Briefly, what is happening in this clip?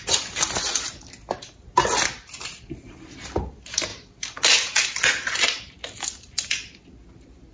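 Dry, papery onion skin being peeled off an onion half by hand: irregular crackling and tearing rustles.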